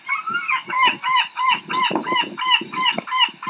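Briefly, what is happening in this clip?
Gulls calling.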